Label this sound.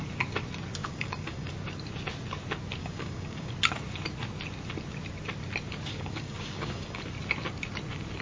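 eating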